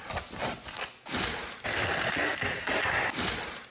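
Cardboard boxes being opened and unpacked: scissors slitting packing tape, then a string of knocks, thumps and short rustles as box flaps and plastic bags of ball pit balls are handled.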